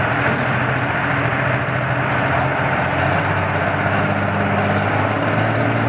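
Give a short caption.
Light pro stock John Deere pulling tractor's turbocharged diesel engine revving hard with the sled hooked on.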